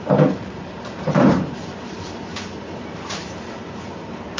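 Two knocks in a small kitchen about a second apart, the second much the louder and like a cupboard door banging shut, then a few light clicks and taps.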